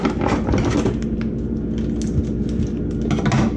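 Scattered light clicks and knocks of kitchen items being handled on a counter over a steady low hum, with a sharper knock near the end.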